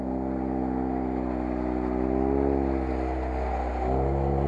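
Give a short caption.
Off-road 4x4 engine revving under load in mud and water, its pitch climbing and falling as the throttle is worked. Two sudden breaks where the sound cuts off and restarts.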